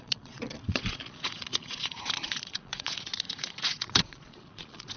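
Crinkling and rustling of a small plastic-and-paper tackle package being handled and opened, with two dull knocks, about a second in and again after four seconds.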